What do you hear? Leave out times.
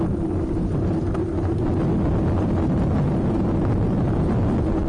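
Wind buffeting the microphone of a bike-mounted camera while riding a road bike at speed, a loud steady rush with a constant low drone.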